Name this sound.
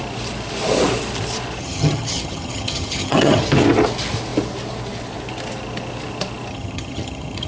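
soap mold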